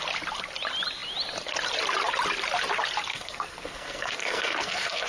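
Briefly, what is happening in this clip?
Wooden canoe paddle pulling through calm river water.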